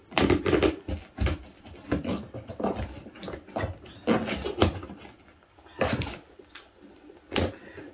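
Fingers picking, scratching and tapping at a taped cardboard box, trying to pry it open: irregular short scrapes and knocks on the cardboard.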